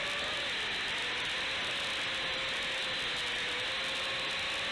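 Loud, steady hiss with a faint wavering whine underneath: the audio channel of an analog FPV video feed recorded by the goggles' DVR, carrying the 5-inch quadcopter's motors in flight.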